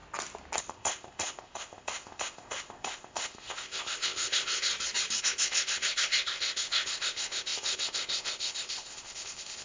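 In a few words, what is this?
sandpaper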